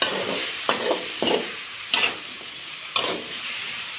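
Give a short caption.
Stir-fry sizzling steadily in a metal wok, with a metal spatula scraping and knocking against the pan.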